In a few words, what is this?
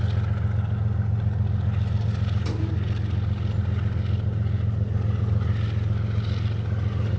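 locomotive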